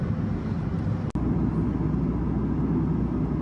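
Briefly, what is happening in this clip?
Steady cabin noise of a Boeing 737-800 airliner in flight, a low rushing drone of airflow and engines heard from a window seat.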